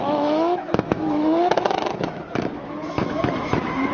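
Turbocharged 1JZ inline-six in a BMW E36 drift car revving hard again and again while sliding, each rev rising in pitch, with many sharp pops and cracks in between.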